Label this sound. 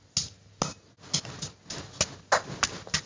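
mortar and pestle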